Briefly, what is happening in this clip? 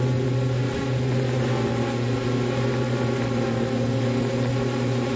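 Drone's electric motors and propellers running in flight, a loud steady hum whose pitch wavers slightly as the speed changes, heard close up from the phone carried on the drone.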